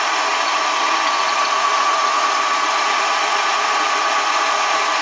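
Milling machine running a 1.5 mm end mill, cutting semicircular slots in a small brass reverser block: a steady whine over a hiss.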